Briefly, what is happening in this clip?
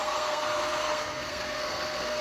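Old metal lathe running with a steady whine while its tool faces a bronze workpiece.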